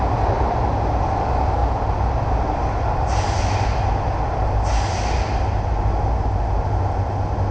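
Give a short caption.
Heavy wind buffeting on the microphone over a steady vehicle drone.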